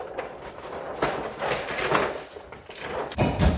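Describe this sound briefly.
Aerosol spray-paint can hissing onto paper.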